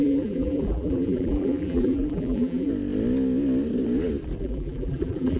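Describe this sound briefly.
Dirt bike engine pulling hard under load up a steep climb, held at high revs with the pitch wavering as the throttle works.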